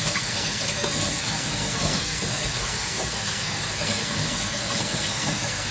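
Kitchen faucet running steadily into the sink.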